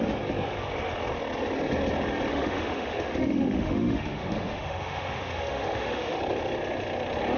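Dirt bike engine running under throttle while riding a dirt trail, with two short louder pulses in its note about halfway through.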